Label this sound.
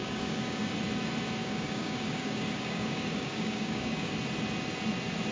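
machine hum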